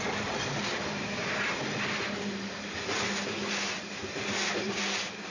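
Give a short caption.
Freight train of JNA open box wagons passing close by, its wheels rumbling and clattering over the rail joints, with a steady low hum underneath.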